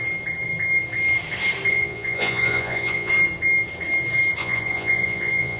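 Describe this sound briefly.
Steady low machine drone on a job site, with a thin high whine through most of it and scattered knocks and clatter as welding gear is handled.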